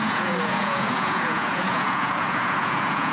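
A two-stroke dirt bike's engine running at a distance, heard as a steady buzz with slight rises and falls in pitch.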